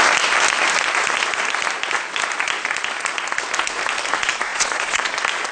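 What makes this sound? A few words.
applause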